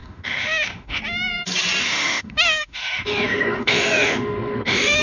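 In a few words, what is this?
cat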